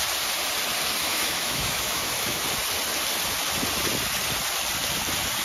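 Steady rushing of a mountain stream, with a few soft low thumps.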